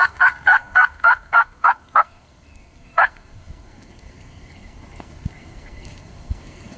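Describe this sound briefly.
Turkey yelping.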